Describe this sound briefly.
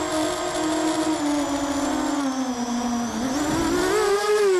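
Lumenier QAV250 quadcopter's brushless motors and propellers whining, heard close up from the onboard camera.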